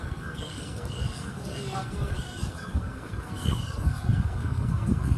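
A bird calling over and over, short high chirps about once a second, over a low outdoor rumble.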